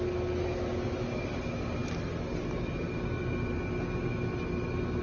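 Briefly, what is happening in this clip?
Residential heat pump outdoor units running in cooling mode, heard up close.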